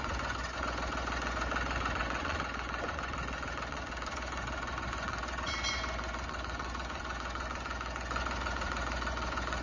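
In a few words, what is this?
tractor engine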